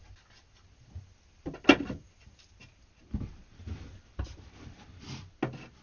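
A few scattered light knocks and clicks from objects being handled, the sharpest about one and a half seconds in and duller thumps after it.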